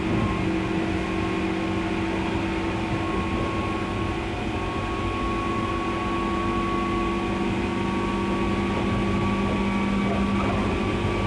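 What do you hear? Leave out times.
JR 103 series electric train running, heard from inside the car. The traction motors' whine rises slowly in pitch as the train picks up speed, over a steady rumble of wheels on rail with a few knocks.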